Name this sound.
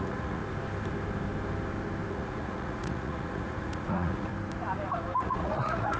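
voice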